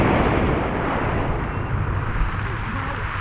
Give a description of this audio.
Binaural recording of waves on a pebbly beach. Binaural recording made with DPA 4560 on a Tascam DR 100 MK III.